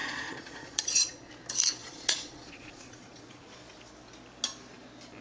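Cutlery clinking against ceramic dinner plates: several sharp, ringing clinks in the first half and one more near the end.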